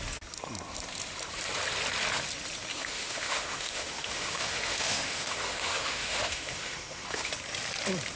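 Shallow pond water sloshing and splashing, with dense water-plant leaves and stems rustling and crackling as people wade and push through them by hand. It is a continuous, uneven noise broken by many small irregular splashes and snaps.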